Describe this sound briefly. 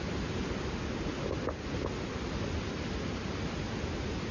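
Large waterfall plunging onto rock: a steady, loud rush of falling water.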